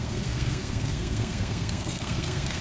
San Vicente, Antioquia, Colombia - The wind that shakes the Guaduas
Field record made in rural areas close to San Vicente, Antioquia, Colombia.
Guadua's trees been shaked by the wind.
Inner microphones Zoom H2n placed 1m over the ground.
XY mode.